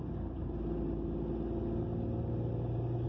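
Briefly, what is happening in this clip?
Truck's diesel engine running at road speed, heard inside the cab with steady road noise, the engine note shifting a few times.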